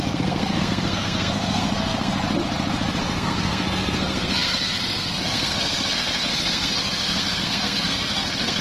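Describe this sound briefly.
Engine of a homemade circular sawmill running steadily.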